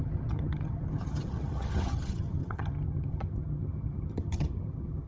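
Chopped cabbage being scraped across a cutting board by hand and dropped into a glass bowl: soft rustling and scraping with a few light clicks. A single sharp knock near four and a half seconds in is the loudest sound.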